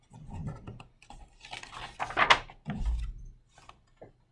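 A page of a picture book being turned by hand: paper rustling and swishing, with a soft low bump about three seconds in.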